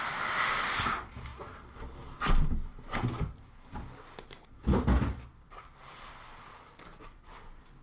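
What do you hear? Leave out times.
A taped cardboard shipping box being opened by hand and a foam packing insert pulled out of it: scattered knocks, thumps and cardboard rustles.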